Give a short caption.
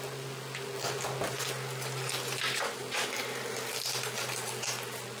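Crinkling and crackling of a clear plastic sticker sheet as stickers are peeled from their backing and pressed onto a paper planner page, with many small clicks and taps.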